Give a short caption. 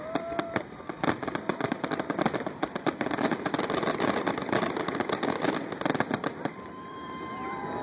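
Aerial fireworks in a rapid barrage of overlapping bangs and crackling, typical of a show's finale.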